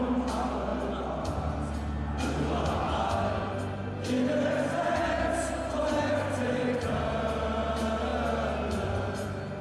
Cologne, Rheinenergie-Stadion, Deutschland - FC Hymne
Football match of FC Köln vs. FC Kaiserslautern in the Rhein-Energie-Stadium, shortly before the start. After the team line up by the stadium speaker the fans (ca. 45.000 people) sang out the hymn of the footballclub of Cologne
Cologne, Germany, 20 September